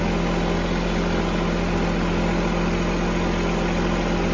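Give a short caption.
An engine running steadily at one speed, with the hiss of a hand spray wand on a hose spraying liquid.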